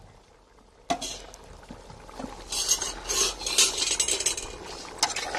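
A metal clink as the aluminium lid comes off the cooking pot about a second in, then the chicken curry bubbling and spluttering in the open pot over the wood fire, with light clinks of metal.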